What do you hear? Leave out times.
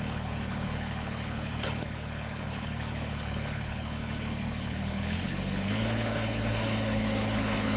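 Kubota BX2380 sub-compact tractor's three-cylinder diesel engine running steadily.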